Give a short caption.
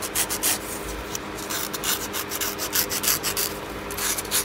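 A 400-grit sanding sponge is rubbed over a small wooden wheel hub in runs of quick, short, scratchy strokes, with a faint steady hum underneath.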